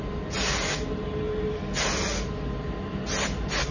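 Aerosol hair spray can hissing in separate sprays onto wet hair: two half-second sprays, then two quick short spurts near the end.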